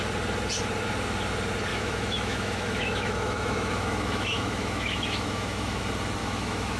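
Steady hum of an aquarium air pump driving streams of fine bubbles through the tank, with a few short high chirps scattered over it, the clearest about half a second in and about four and a half seconds in.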